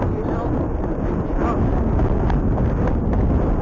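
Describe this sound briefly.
Loud, rumbling wind buffeting a helmet-mounted action camera's microphone while riding a horse at speed, with short knocks mixed in.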